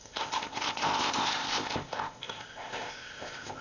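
Plastic packaging crinkling and rustling as an antenna loading coil is unwrapped by hand. Loudest in the first two seconds, then a few fainter handling clicks.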